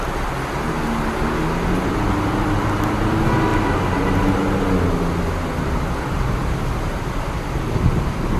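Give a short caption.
Heavy rain falling on a city street, a steady hiss.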